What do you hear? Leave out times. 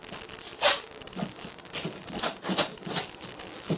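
Plastic bags and packaging crinkling and rustling in a string of short crinkles as goods are unpacked from a cardboard box.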